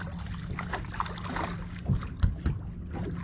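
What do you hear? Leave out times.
A hooked striped bass splashing at the surface beside a bass boat as it is drawn in and landed by hand, with scattered short splashes and knocks over water lapping at the hull and a steady low hum.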